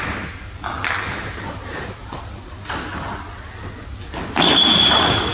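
Table tennis rally: the ball clicking sharply off the bats and table a few times, then a much louder sudden hit about four and a half seconds in that rings and fades over about a second.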